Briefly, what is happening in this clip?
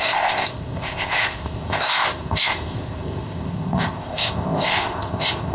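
Writing by hand on paper: faint, short, irregular scratching strokes.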